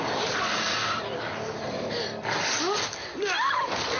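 Fight-scene audio from a TV episode: a dense rushing noise in the first second, then a few short cries rising and falling in pitch in the last second and a half.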